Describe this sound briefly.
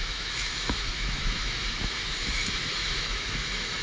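Steady rushing of a waterfall close by, with a low rumble under it and scattered short clicks and knocks from the climber's carabiners and gloved hands on the via ferrata's steel cable.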